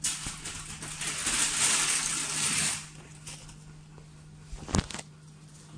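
Wood-shaving bedding and hay rustling and crackling for about three seconds as a chinchilla moves through them, then a single sharp knock about four and a half seconds in.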